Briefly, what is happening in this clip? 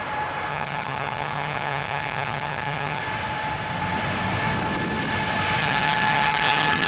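Boeing 777-300ER's two GE90-115B turbofans at takeoff thrust during the takeoff roll: steady jet engine noise with a high whine of two held tones.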